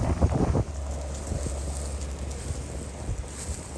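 Wind buffeting the microphone. It is strongest in the first second, then settles to a steadier low rumble.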